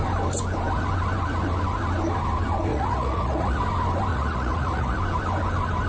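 Two NEMA 17 stepper motors of an Arduino GRBL pen plotter whining as they drive the pen carriage, the pitch sliding up and down constantly with each change of speed and direction, over a steady low hum. A short sharp click a little under half a second in.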